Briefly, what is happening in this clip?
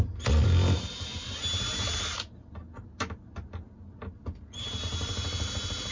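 A power drill runs in three short bursts.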